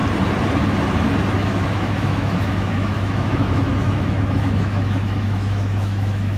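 Miele W144 front-loading washing machine spinning a wet, very absorbent load to throw out the bulk of the water: water swishing in the turning drum over a steady low hum. The swishing fades in the second half.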